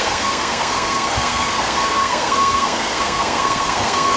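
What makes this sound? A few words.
siren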